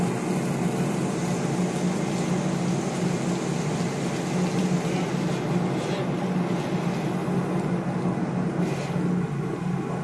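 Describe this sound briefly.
Steady marine engine drone with a hiss of wind and water over it.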